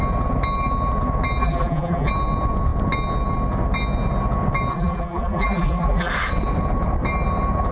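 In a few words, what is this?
diesel locomotive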